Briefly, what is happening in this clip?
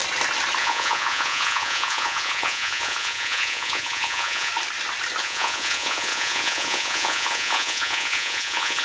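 Stuffed potato balls deep-frying in overheated oil: a loud, steady crackling sizzle.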